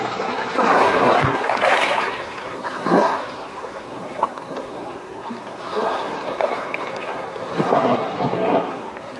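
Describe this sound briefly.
Small waves of a calm sea lapping at a sandy shore, coming in uneven swells of washing sound.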